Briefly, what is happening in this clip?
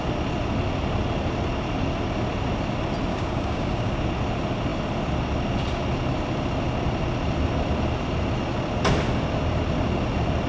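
Steady idling of a parked fire-rescue ambulance's engine, an even low rumble.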